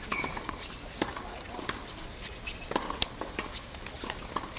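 Scattered sharp pops of tennis balls being struck and bouncing on a hard court, coming at irregular intervals, the loudest a little past three seconds in.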